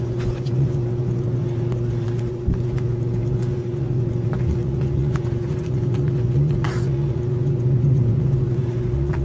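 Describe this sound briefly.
Steady low mechanical hum, with scattered short crinkles and clicks from a woven polypropylene rice sack being handled.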